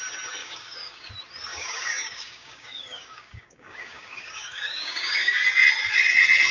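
Power sanding of a maple burl platter on the lathe with a sanding disc in a corded drill: a hissing whine from the drill that falls in pitch a little after a second, nearly dies away about three and a half seconds in, then rises back up to a steady speed.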